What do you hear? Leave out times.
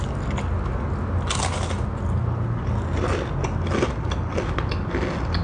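Close-miked chewing of crispy fried snacks, with sharp crunches scattered irregularly throughout as the crisp pieces break.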